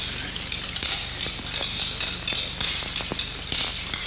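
Cutlery and dishes clinking at a banquet table: scattered light clicks and clinks over a steady low hum.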